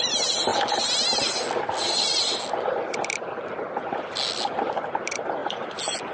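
Fly reel's click-and-pawl ratchet buzzing as line runs on and off the spool: a continuous buzz for about three seconds, then several short bursts.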